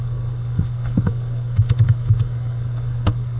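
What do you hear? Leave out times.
Typing on a computer keyboard: irregular keystrokes.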